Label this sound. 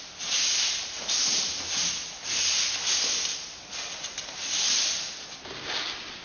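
staff swish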